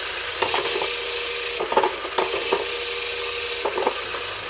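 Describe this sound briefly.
JML Pop n Play motorised peekaboo cat toy running: a steady motor whir from inside the plastic dome, with irregular clicks and clatters as the spinning mechanism moves the toy mice past the holes.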